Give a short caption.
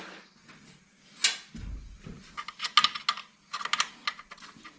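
Steel hand tools and loose gearbox parts clinking and knocking as a tractor gearbox is taken apart, in scattered single clinks with short pauses.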